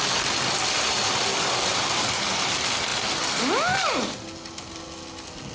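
A crisp homemade potato chip crunching loudly in the mouth as it is chewed, a dense crackle. About four seconds in, a short voiced 'mmm' rises and falls in pitch, then a faint steady hum is left.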